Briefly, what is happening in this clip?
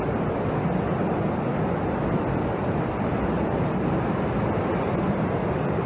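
Ocean surf washing in, a steady rushing noise that swells slightly now and then.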